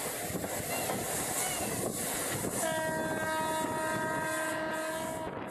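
Passenger train running along the track, heard from an open coach door, with the locomotive's horn sounding a steady chord of several notes for about three seconds, starting about halfway in and stopping shortly before the end.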